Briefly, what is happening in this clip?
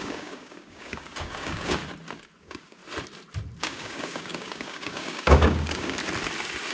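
Magnesium chloride (Mag) dust-control flakes poured from a plastic sack into a tow-behind broadcast spreader's hopper: a steady rushing hiss of pouring flakes in two long pours, with crinkling of the bag.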